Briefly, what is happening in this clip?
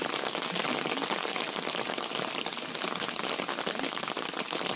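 Steady rain pattering, a dense run of fine irregular ticks.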